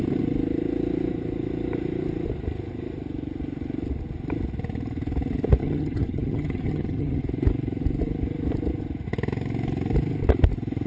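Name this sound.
dirt bike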